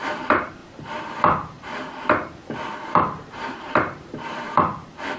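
Wooden tenon jig's carriage worked back and forth by its handle linkage, sliding on its steel rod: a short rub, then a sharp wooden click as it knocks against its stop, seven times at an even pace of about one a second.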